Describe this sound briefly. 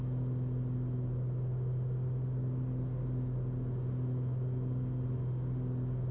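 Steady drone of the 1975 Beechcraft B60 Duke's twin piston engines and propellers in flight.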